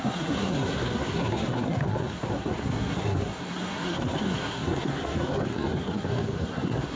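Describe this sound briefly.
Kubota DC-105X combine harvester's diesel engine and threshing machinery running steadily while it harvests rice, mixed with heavy wind buffeting on the microphone.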